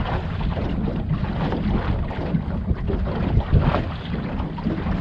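Boat under way on the water: steady wind buffeting the microphone over a low rumbling noise of the boat moving, with no clear engine note.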